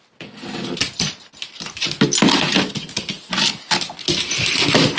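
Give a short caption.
Dog whining excitedly while its claws click and scrabble on a tile floor as it pounces at a laser-pointer dot.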